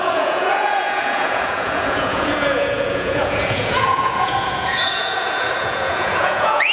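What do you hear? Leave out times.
Handball game play on an indoor court: the ball bouncing and slapping on the hard floor and into hands, with players' shouts and calls throughout and reverberating in the large sports hall.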